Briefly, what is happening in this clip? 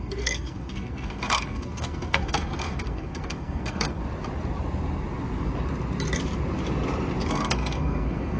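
Coins clinking as they are pushed one by one into a vending machine's coin slot and drop through the coin mechanism: a scattered run of short, sharp metallic clicks and clatters.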